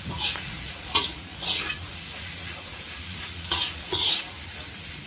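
Metal spatula scraping and turning water spinach stems in a wide metal wok over the heat, about five strokes, with the ingredients sizzling. A low steady hum runs underneath.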